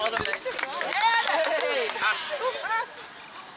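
A group clapping hands, sharp irregular claps several a second, with voices calling out over them. The claps stop a little after two and a half seconds in and it goes quieter.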